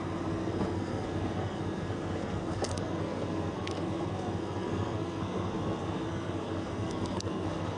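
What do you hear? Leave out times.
Steady hum of a passenger train standing at the platform: the SU42 diesel locomotive idling and the double-deck coaches' equipment running. A few short sharp clicks break through.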